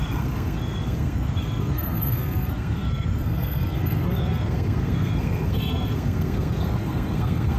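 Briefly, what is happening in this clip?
Dense scooter and motorbike traffic crossing a city intersection: a steady low drone of many small engines.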